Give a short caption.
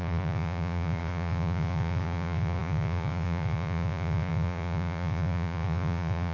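Washing machine running with a steady low hum that does not let up.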